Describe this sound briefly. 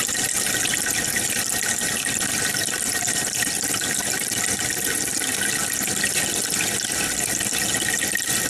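Aquarium water bubbling and trickling steadily from an air stone or filter, with many small pops of bursting bubbles.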